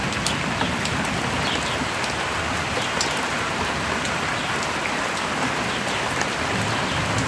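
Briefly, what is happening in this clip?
Steady rain falling, with scattered close drops ticking. Low rumbles swell up a few times.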